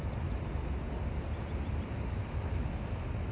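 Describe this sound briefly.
Steady outdoor riverside ambience: a constant rushing noise with a deep rumble, typical of a wide river flowing below a dam.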